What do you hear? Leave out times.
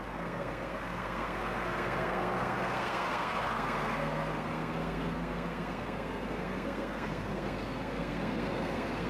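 Furka-Oberalp metre-gauge electric passenger train rolling slowly past.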